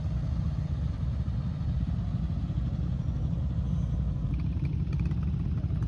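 Vintage WWII military motorcycle engines running, a loud steady rumble.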